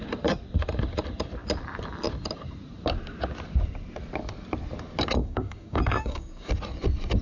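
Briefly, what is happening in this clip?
Steel spanner working nuts loose on steel threaded rods through a plywood plate: irregular metallic clicks and clinks as the spanner is fitted, turned and repositioned and the nut is spun off by hand.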